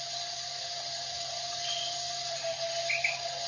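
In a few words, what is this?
quail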